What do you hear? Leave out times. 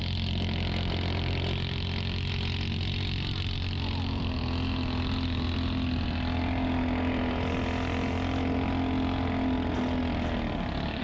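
Engine of a long-tail racing boat running hard with a steady, loud drone.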